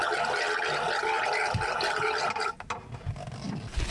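Small rechargeable water pump running as water pours over a plate into a stainless steel sink for about three seconds, then stops. After it, quieter rustling of paper towel being pulled from the roll.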